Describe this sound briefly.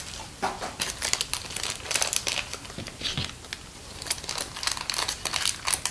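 Thin plastic blind bag being crinkled and torn open by hand.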